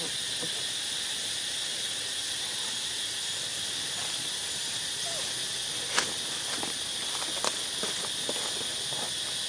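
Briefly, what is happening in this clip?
Steady high-pitched drone of a forest insect chorus, with a few short sharp clicks scattered through it.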